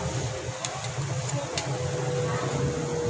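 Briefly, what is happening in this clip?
Breaded sweet potato donuts frying in hot oil in a steel wok: a steady sizzle with several sharp pops spread through it.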